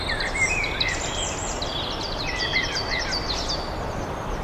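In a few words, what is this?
songbird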